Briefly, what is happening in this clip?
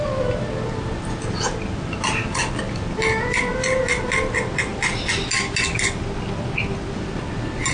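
Wooden chopsticks clicking and scraping against a ceramic rice bowl as rice and beef are shovelled from the bowl held at the mouth.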